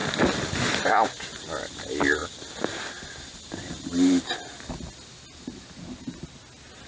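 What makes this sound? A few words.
voice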